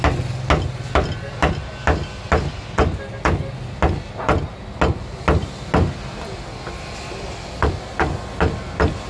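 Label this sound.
chisel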